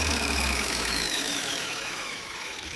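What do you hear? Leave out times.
Angle grinder coasting down after being switched off.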